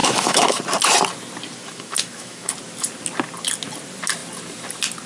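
A person chewing a mouthful of burrito close to the microphone, with wet mouth clicks and smacks. They come thickly in the first second, then sparsely, with a louder mouth sound near the end.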